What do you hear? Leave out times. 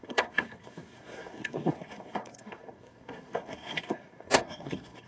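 Light clicks, knocks and scrapes from a metal engine computer case being handled and fitted into its bracket under the dash.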